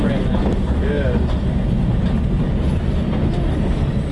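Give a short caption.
Steady rumble of a CTA 2200-series 'L' train rolling slowly over curved track and switches, heard from inside the car.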